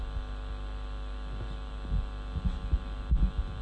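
Steady electrical mains hum, with a few dull low thumps of a handheld microphone being handled, the loudest a little after three seconds in.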